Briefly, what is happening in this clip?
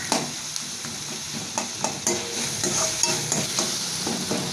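Chopped onions and tomatoes sizzling in hot oil in a metal kadai, stirred with a steel spatula that scrapes and clicks against the pan.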